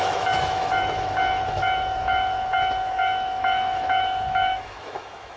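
Japanese railway level-crossing alarm bell dinging about twice a second, eleven or so times, over the fading noise of a train that has just passed. It stops about four and a half seconds in as the crossing clears.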